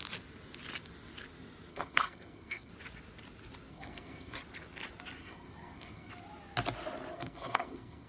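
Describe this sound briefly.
Tan floam slime with foam beads being stretched and squeezed by hand, giving irregular sticky clicks, pops and crunches.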